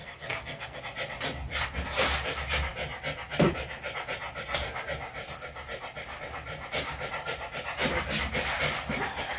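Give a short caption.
Senior Bichon/Shih-Tzu dog panting faintly and steadily, the panting of a dog that gets warm and nervous during grooming. A few short sharp clicks sound over it.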